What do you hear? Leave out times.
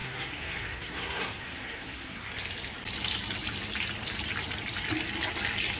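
Fish shallow-frying in hot oil in a non-stick pan.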